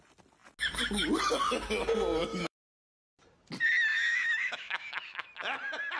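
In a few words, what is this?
noise burst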